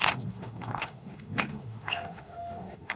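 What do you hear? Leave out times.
Lumps of charcoal dropped one after another onto wire mesh inside a small brick forge, clattering and crunching against each other in a string of separate knocks.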